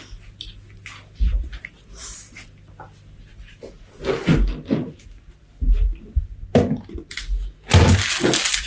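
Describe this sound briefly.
Scattered knocks and handling noises.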